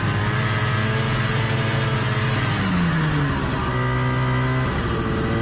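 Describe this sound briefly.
1974 Arctic Cat Cheetah 340 snowmobile's Kawasaki-built 340 cc two-stroke engine running under way, loud and close.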